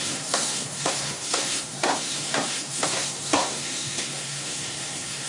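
Metal wok ladle scraping and knocking in a wok while chicken and mushrooms are stir-fried over high heat, the food sizzling throughout. The ladle strokes come about twice a second and stop about three and a half seconds in, leaving a steady sizzle.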